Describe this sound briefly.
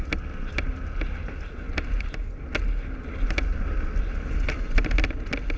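Mountain bike descending a rough gravel trail: wind rumbling on the camera's microphone, tyres rolling over loose stones, and the bike rattling and knocking over bumps.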